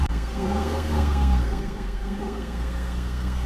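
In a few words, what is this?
car engine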